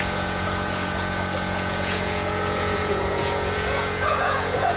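A steady mechanical hum, like a motor or engine running without a break, with a few faint short sounds about four seconds in.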